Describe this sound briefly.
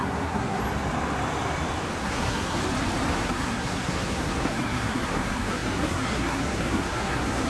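Steady road traffic noise from passing vehicles.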